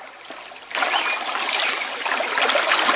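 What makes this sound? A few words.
stream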